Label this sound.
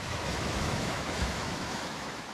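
sea waves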